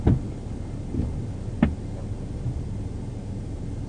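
Low steady hum in the back of a police car, with two dull knocks about a second and a half apart.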